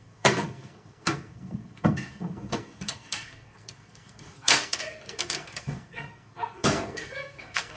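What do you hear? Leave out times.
Irregular sharp metal clanks and knocks, sometimes several in quick succession: stainless steel pans and a hand-held stone-lifter clamp striking the steel rim and lid of a commercial cooking kettle.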